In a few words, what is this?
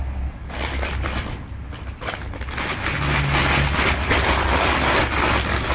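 clothes rustling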